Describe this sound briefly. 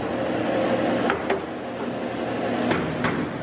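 A loud, steady mechanical drone, with scattered metallic clanks and knocks as an old truck's steel cab door is handled and carried away.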